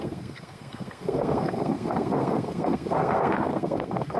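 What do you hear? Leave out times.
Canoe on a lake.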